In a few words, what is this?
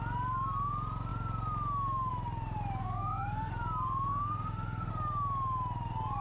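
siren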